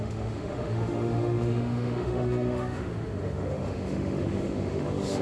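A motor running steadily at a low, even pitch, with faint voices over it that grow louder near the end.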